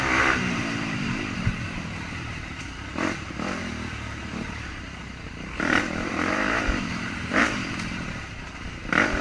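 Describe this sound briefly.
KTM off-road motorcycle engine revving up and down in repeated surges as the throttle is worked through the trail, with chassis clatter over the bumps.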